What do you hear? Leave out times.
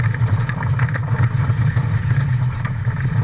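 Mitsubishi Triton ute driven off-road, heard from under the rear axle: a loud, steady low drone of engine, driveline and tyres.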